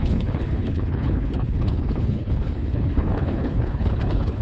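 Dirt bike engine running as it rides downhill off-road, with wind buffeting the helmet camera's microphone and frequent short knocks.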